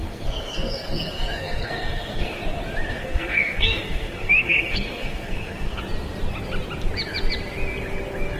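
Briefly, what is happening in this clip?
Small birds chirping and whistling, with short calls throughout.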